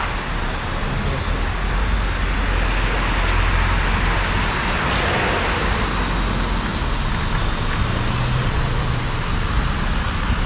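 Steady low rumble of vehicle noise outdoors.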